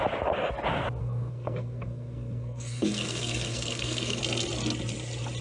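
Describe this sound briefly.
Tap water running from a faucet over a stained glass microscope slide held in the stream and into a stainless steel sink.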